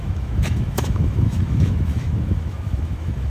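Gusty wind buffeting the microphone with a loud, fluctuating rumble. A few sharp taps of a tennis ball sound through it, the strongest about half a second in.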